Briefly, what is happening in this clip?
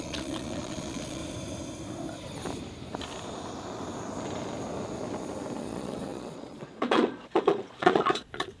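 A Kolon Sport Buttumak wood stove being lit with a hand-held gas torch.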